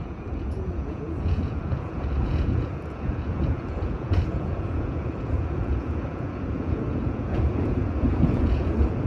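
R46 subway car running on elevated track, heard from inside: a steady low rumble of wheels on rail and running gear. A sharp click comes near the end.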